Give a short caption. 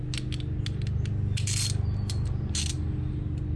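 Socket ratchet clicking in short, irregular runs while a motorcycle's 17 mm oil drain bolt is turned back in, over a steady low hum.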